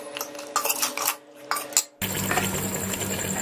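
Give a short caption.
A metal ladle clinking and scraping against an aluminium cooking pot of boiled goat trotters.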